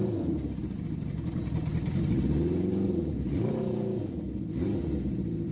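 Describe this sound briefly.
Honda CB750 Four's air-cooled 750cc inline-four running, blipped several times with the revs rising and falling.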